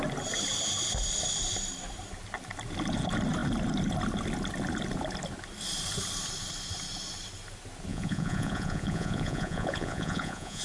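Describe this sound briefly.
A scuba diver breathing underwater through a regulator, heard through the camera housing.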